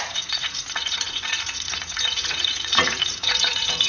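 Hot ghee sizzling and crackling in an aluminium pot as a wooden spoon stirs it, with two sharp knocks, one at the start and one about two and a half seconds in.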